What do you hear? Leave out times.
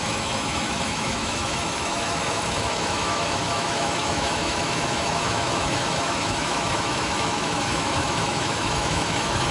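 Large vertical band saw ripping a teak log lengthwise.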